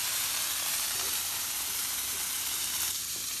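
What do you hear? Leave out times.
Raw seasoned ground beef sizzling on a Blackstone flat-top griddle, a steady frying hiss as the meat starts to brown and release its fat.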